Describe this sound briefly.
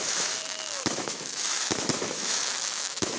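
Fireworks going off in rapid, overlapping volleys of launch thumps and bursting shells, over a continuous hiss and crackle of falling stars.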